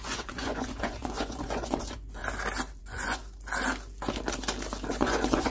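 A metal spoon stirring a thick gram-flour (besan) and water batter in a stainless steel bowl, scraping the bowl with quick, continuous strokes.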